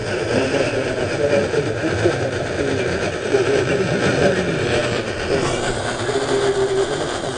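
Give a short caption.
GE Superadio AM receiver tuned to 1700 kHz, playing a weak long-distance station (KVNS, Brownsville, Texas): faint talk buried in steady static and hiss, with whistling tones that slide up and down.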